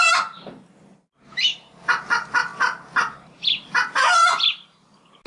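Chicken clucking in a run of short calls, with one longer call about four and a half seconds in. A loud horn blast starts near the end.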